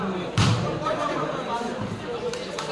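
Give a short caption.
Volleyball rally.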